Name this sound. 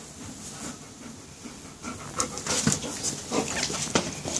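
dog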